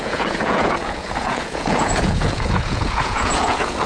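Mountain bike riding fast over a rough trail: tyres on rocks and dirt with irregular knocks and rattles from the bike, over a low wind rumble on the microphone.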